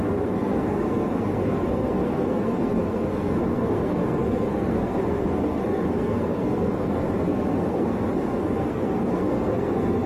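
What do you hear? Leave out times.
Steady low rumbling background noise.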